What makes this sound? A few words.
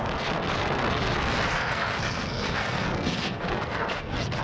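wind noise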